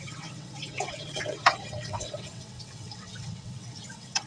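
A spoon scooping thick, freshly cooked rice kheer out of a pot into a dish: soft wet plops and a few sharp taps of the spoon on pot and dish, the loudest a little over one and a half seconds in. Under them runs a low steady hum.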